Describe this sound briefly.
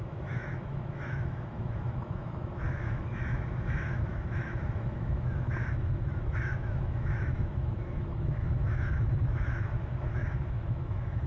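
Crows cawing repeatedly.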